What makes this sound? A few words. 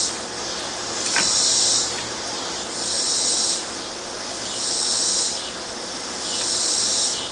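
insect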